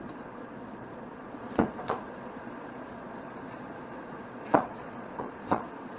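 Kitchen knife chopping a green pepper on a wooden cutting board: two quick knocks about two seconds in, then two more with a fainter tap between them about three seconds later, over a steady background hiss.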